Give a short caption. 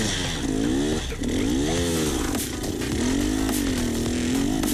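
Enduro dirt bike engine revving up and down repeatedly while riding.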